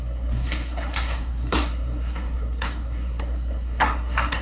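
Hands rummaging through supplies on a counter: a sharp click a little under two seconds in, then lighter clicks and rustles around the three- and four-second marks, over a steady low electrical hum.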